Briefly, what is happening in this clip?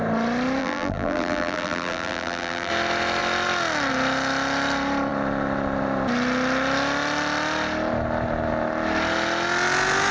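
Chevrolet C7 Corvette Z06's supercharged 6.2-litre LT4 V8 running through an X-pipe exhaust at highway speed. Its engine note climbs and falls repeatedly, with several sudden drops in pitch, and a harsher roar comes and goes with the throttle.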